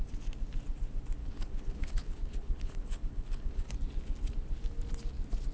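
Gloved hands folding and pinching soft yeast dough on a wooden board. Soft sticky taps, tiny crackles and glove rustle come in quick, irregular succession over a steady low hum.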